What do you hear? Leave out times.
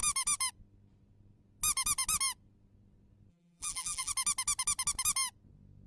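A whistle blown in a series of clear notes: short blips, a warbling trill, notes that rise and fall, and longer held notes, with pauses between.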